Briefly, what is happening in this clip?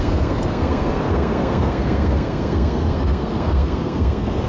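Surf washing over shoreline rocks, with wind buffeting the microphone in gusty low rumbles.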